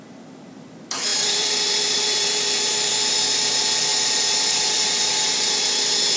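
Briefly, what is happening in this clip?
Small electric motor driving the vertical rod of a homemade icing machine, running with a steady high whine.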